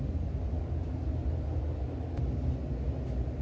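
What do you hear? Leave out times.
REM light-metro train heard from inside the passenger car while it runs: a steady low rumble of wheels and motors on the track, unchanging throughout.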